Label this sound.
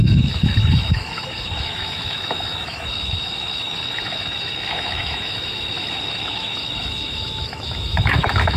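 pouring liquid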